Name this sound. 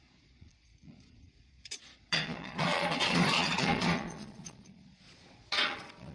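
bolts and nuts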